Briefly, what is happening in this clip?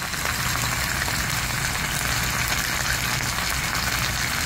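Whole small fish frying in oil with garlic in a stainless steel pan: a faint, steady sizzle dotted with fine crackling pops, starting abruptly just after the opening moment.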